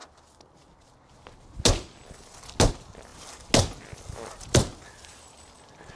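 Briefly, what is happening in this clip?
Steel crowbar striking a car's laminated windshield glass, six hard whacks.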